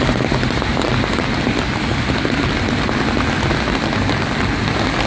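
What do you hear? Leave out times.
Heavy rain pouring onto wet pavement and grass, a steady hiss with many close drops ticking.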